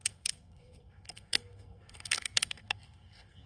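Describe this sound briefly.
Hard shell of a steamed lobster claw being cracked and snipped with a hand tool.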